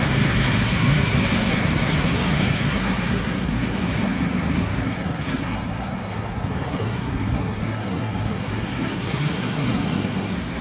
Urban soundscape in the morning of the pontevedra neighborhood in the city of Bogota, where you can hear the sound of the wind and traffic, where you can hear the sounds of cars and motorcycles.
You can also hear the sound of street vendors and some voices of passersby.